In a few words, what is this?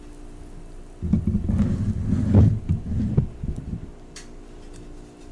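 frying pan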